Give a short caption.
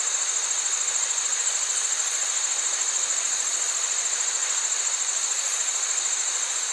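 Steady chorus of insects, a continuous high-pitched trilling drone that does not change.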